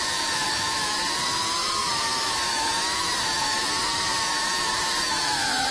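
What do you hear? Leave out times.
FPV quadcopter's brushless motors and propellers whining loudly, heard from the camera on the drone itself, the pitch wavering up and down as the throttle changes, over a steady rush of propeller wash.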